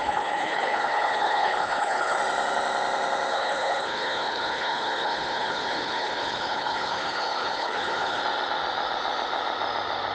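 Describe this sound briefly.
Radio-controlled scale wheel loader working: a steady, engine-like running note with a higher motor whine, changing abruptly a few times.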